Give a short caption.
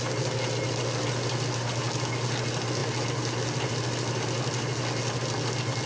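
Atlas TH54 lathe running, its chuck turning a cutter that mills a groove in a shaft clamped in a vertical milling attachment: a steady machine hum.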